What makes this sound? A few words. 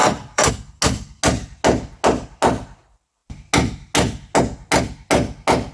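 hammer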